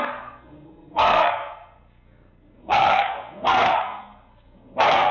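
A dog barking five loud single barks, irregularly spaced a second or so apart, at a cat during a cat-compatibility test.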